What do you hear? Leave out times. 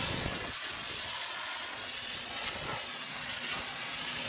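Electric steam cleaner's hand gun jetting steam against a car's bodywork: a loud, continuous hiss.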